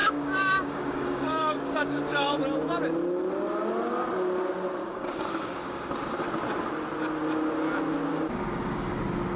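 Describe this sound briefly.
Audi R8 V10 Plus's naturally aspirated 5.2-litre V10 engine revving hard from inside the cabin during a tunnel run.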